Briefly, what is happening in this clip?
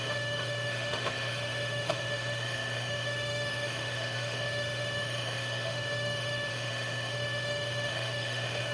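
Seagate Barracuda 9LP ST39173W 7,200 RPM ball-bearing SCSI hard drive spinning at full speed: a loud, steady whine made of a low hum and several high tones.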